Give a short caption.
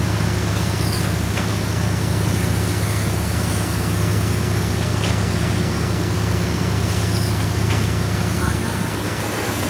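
Machinery in a riverboat's engine room, a loud steady low hum.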